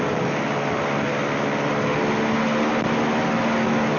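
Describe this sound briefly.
Homemade airboat's 15 hp engine turning a 38-inch propeller on its first run, with a rush of air from the prop.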